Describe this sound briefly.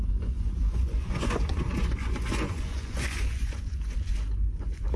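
Takeout food packaging being handled inside a car: scattered rustles and light clicks.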